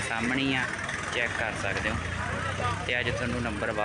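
A diesel tractor engine idling steadily, with people talking over it.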